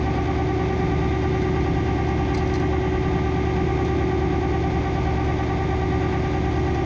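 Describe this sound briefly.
Tow truck's engine running at a steady speed to power the winch, with a steady whine over it, while the cable slowly draws the car out of the sand.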